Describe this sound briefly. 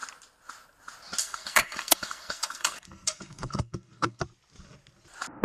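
Airsoft gunfire in woodland: scattered sharp clicks and cracks, some in quick runs.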